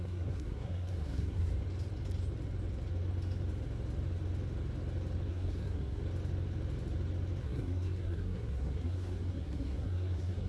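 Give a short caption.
Wright StreetLite single-deck bus running, heard from inside the passenger cabin: a steady low rumble of engine and road noise.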